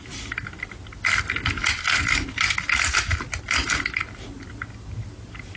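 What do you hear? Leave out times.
Plastic 2x2 Rubik's cube being turned by hand: rapid clicking and clacking of its layers in bursts, with brief pauses between runs of turns.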